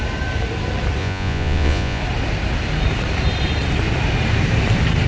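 Steady low rumble of outdoor background noise, with a few faint, brief high tones over it.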